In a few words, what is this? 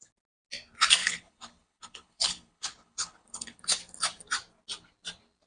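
chewing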